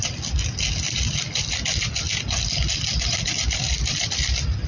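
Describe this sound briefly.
Insects calling.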